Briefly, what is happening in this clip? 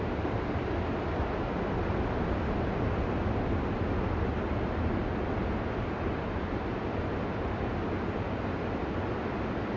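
Steady wash of ocean surf breaking, an even noise without pauses.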